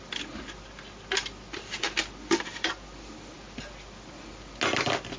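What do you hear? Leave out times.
Scattered sharp clicks and taps of a wireless router's plastic housing and circuit board being handled while its Wi-Fi antenna wire is worked loose.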